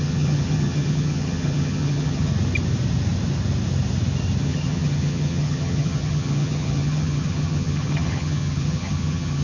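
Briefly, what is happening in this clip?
Steady low mechanical drone, like an engine or motor running without pause.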